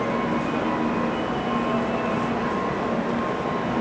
Shin-Kobe Station - Shinkansen platform
Waiting for the Shinkansen Hikari to Nagoya.
Recorded with Olympus DM-550.